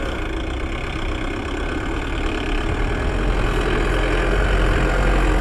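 Mahindra jeep engine running as it climbs over rocks on a dirt track, growing louder as it comes closer, with a steady low hum that strengthens in the second half.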